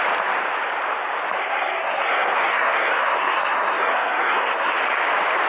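Sea surf washing and churning against the rocks at the foot of the shore: a steady rushing of water, with a few faint clicks.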